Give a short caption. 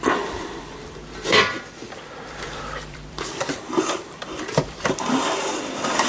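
Handling noise from a phone being set in place: scattered light knocks, clicks and rustling close to the microphone.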